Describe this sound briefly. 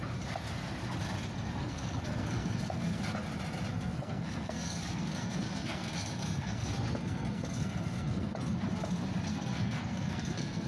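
Long freight train of Network Rail bogie box wagons rolling past close by, a steady rumble and clatter of wagon wheels on the rails.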